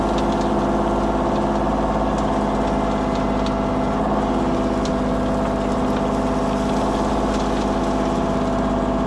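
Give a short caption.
Engine of a compact earthmoving machine running steadily at constant speed.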